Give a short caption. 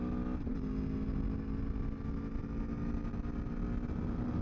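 Aprilia Tuono V4 Factory's V4 engine pulling hard under acceleration.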